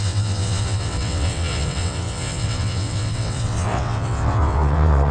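Lincoln Continental V8 idling steadily, with a hissing noise under the hood. The owner places it around the master cylinder or power brake booster.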